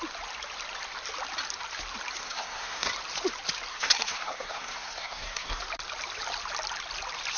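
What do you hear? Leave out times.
River water rushing steadily over a shallow, rocky stretch.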